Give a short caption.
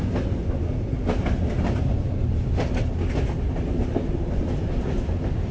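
Passenger train running along the track, heard from inside the carriage: a steady low rumble of wheels and car body, with scattered clicks and knocks from the rails.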